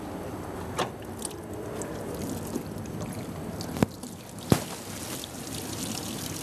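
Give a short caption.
Water pouring and trickling as hands are washed over a metal basin, broken by four sharp knocks.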